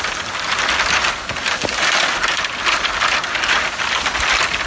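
A bundle of malingo bamboo stems scraping and rustling as it drags over grass and dirt, with many small clicks and clatters from the stems knocking together.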